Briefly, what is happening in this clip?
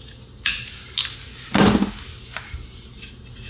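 Flush side cutters snipping the excess leads of a newly fitted electrolytic capacitor on a transistor radio's circuit board.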